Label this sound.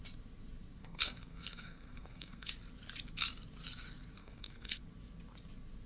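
crunching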